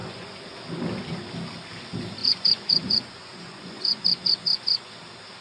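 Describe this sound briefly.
Crickets chirping.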